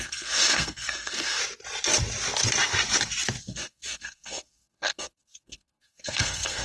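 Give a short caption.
Paper scratch-off lottery tickets rustling and sliding.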